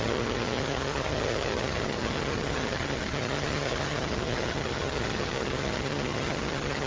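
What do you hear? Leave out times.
Oreca FLM09 Le Mans prototype's V8 engine heard from the cockpit at race speed, its pitch climbing repeatedly and stepping down as the driver works through the gears. Heavy wind rush on the microphone runs under it.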